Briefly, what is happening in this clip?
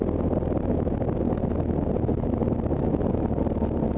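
BMW R1200GS boxer-twin engine running under way on a dirt road, heard from the rider's helmet.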